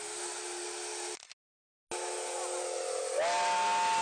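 P36 steam locomotive's whistle blowing over a loud hiss of steam as the engine pulls in. It starts on a steady low note, breaks off sharply for about half a second, sounds again, then about three seconds in jumps to a louder, higher note.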